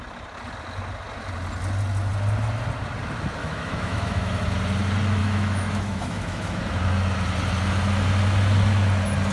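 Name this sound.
truck engine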